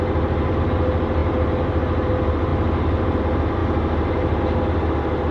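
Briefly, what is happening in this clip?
Fishing boat's inboard diesel engine running steadily while going astern.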